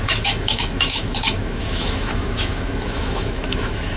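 A utensil clinking rapidly against a bowl as beaten eggs are scraped out into the flour, about ten sharp clinks in the first second and a half. After that comes only faint rustling as hands work the egg into the flour.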